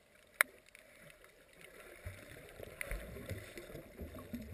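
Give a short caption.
Underwater sound picked up through a GoPro's waterproof housing: muffled water noise with scattered sharp clicks.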